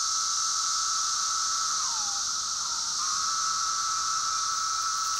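Male 17-year periodical cicadas calling to attract females: a steady high chorus hiss, with one near call holding a long even whine that drops in pitch at its end about one and a half seconds in, then starts again a second later.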